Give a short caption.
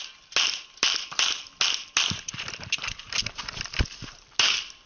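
Rapid pistol fire from a 1911-style single-stack pistol loaded to minor power factor: a long string of a few dozen sharp shots, often in quick pairs, broken by short pauses.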